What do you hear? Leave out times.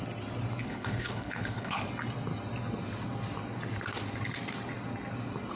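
A cat chewing crunchy dry cat treats: faint, irregular crunches and clicks.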